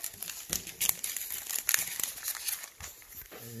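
Plastic packaging crinkling and rustling as a meal pouch in its plastic heater bag is handled and set down on a tray, in irregular rustles with a few sharper clicks.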